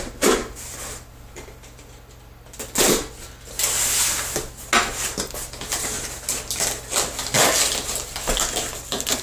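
Long cardboard shipping box handled on a wooden tabletop: two sharp knocks just after the start and another about two and a half seconds in, a stretch of cardboard scraping across the wood, then a run of smaller taps and rustles as it is turned and shifted.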